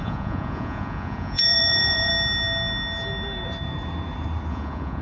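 A single bright metallic ding about one and a half seconds in, ringing with a clear high tone and fading out over about three seconds, over steady outdoor background noise.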